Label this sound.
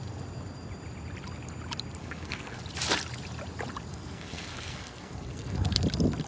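water splashing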